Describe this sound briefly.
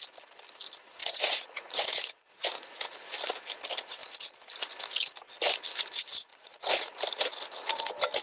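Scissors cutting through printed paper: many short, irregular snips, with the sheet rustling as it is turned and handled.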